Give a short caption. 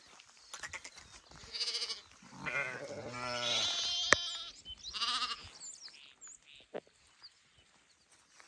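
Sheep and lambs in a grazing flock bleating: several separate calls, some of them wavering.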